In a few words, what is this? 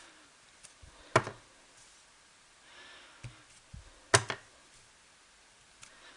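rubber stamp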